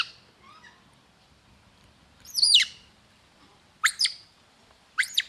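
Short, sharp high-pitched animal calls: four loud ones spaced a second or more apart, plus a fainter one about half a second in, each sweeping quickly down in pitch.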